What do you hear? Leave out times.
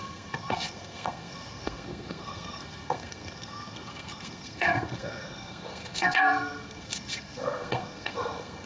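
A large kitchen knife cutting a carrot held in the hand into long strips, giving sharp, irregular cuts and clicks of the blade.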